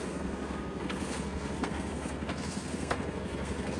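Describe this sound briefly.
Engine of a drum concrete mixer running steadily while a slab is poured.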